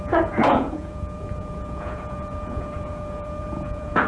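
Room tone of a lecture recording: a steady hum with a faint high whine, a brief sound about half a second in, and two short taps near the end.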